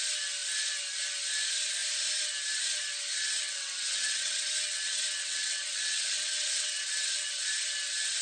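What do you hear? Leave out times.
Angle grinder running, its thin abrasive disc grinding the teeth of a circular table saw blade: a steady high whine over a grinding hiss, with light clicks as teeth meet the disc.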